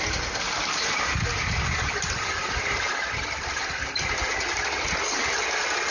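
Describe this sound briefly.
Small electric motor whirring through its worm gear drive as a 3D-printed RC tank runs on plastic tracks over concrete, with scattered light clicks.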